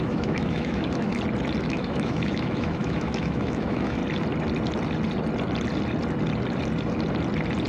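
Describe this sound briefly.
GE dishwasher running mid-cycle: a steady rush of spraying, splashing water over the constant hum of its wash pump.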